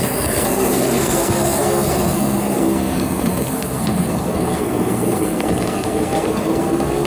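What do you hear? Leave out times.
HO scale model freight train of double-stack container cars rolling along the track: a steady motor hum with the running noise of the wheels on the rails.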